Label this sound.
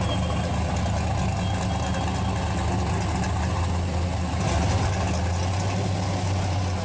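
truck engine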